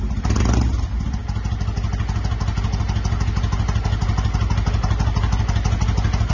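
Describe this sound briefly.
1999 Kawasaki Vulcan Nomad 1500's V-twin engine firing up and running.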